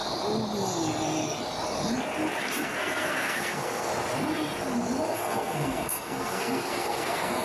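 Steady, loud street traffic noise, with indistinct voices underneath now and then.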